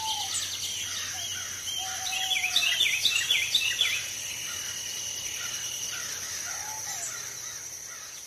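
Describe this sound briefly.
Outdoor nature ambience of birds and insects.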